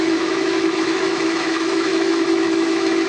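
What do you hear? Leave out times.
Norfolk & Western J-class 611 steam locomotive blowing its whistle in a series of long, steady blasts as it approaches, with the running noise of the train underneath.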